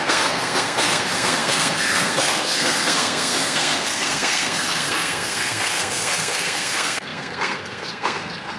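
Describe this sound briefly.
Steam locomotive passing close below, its exhaust chuffing in a quick, even rhythm over a steady hiss of steam.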